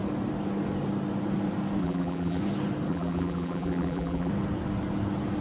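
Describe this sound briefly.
Steady machine hum with a constant low drone.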